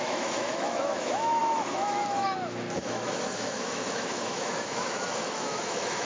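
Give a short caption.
A gas-engine inflator fan runs steadily, blowing air into a hot-air balloon envelope during cold inflation, with voices in the background.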